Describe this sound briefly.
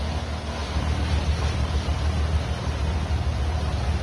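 Boat engine running steadily with a low drone, and the water and air noise of the moving boat.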